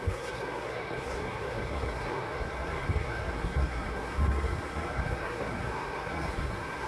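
A steady electrical hum, with soft irregular low thumps and rubbing close to the microphone.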